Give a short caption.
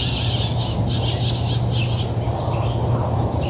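A flock of long-tailed finches chirping densely over a steady low rumble, with a few short up-slurred call notes among the chirps.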